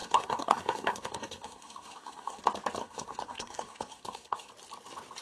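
Wooden stir stick scraping and clicking around the inside of a plastic cup while mixing thinned epoxy, a quick, steady run of several small clicks a second.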